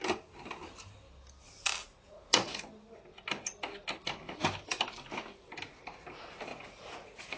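Irregular clicks and knocks of hard plastic parts being handled as an HP LaserJet 1020 printer is taken apart.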